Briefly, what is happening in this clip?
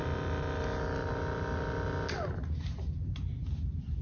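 Handheld percussion massage gun's motor running at a high speed setting with a steady hum.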